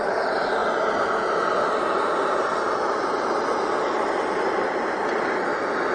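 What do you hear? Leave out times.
Handheld butane gas torch burning with a steady hiss as its flame is played over an engine's aluminium crankcase.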